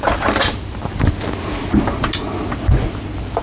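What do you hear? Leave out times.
About half a dozen light, scattered clicks and taps of hand-tool handling, as a screwdriver is picked up and set against the needle clamp screw of a vintage sewing machine.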